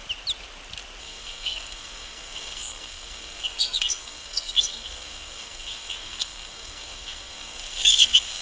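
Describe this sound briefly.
Small songbirds at the feeders giving short high chirps and twitters on and off, in brief clusters, over a steady background hiss.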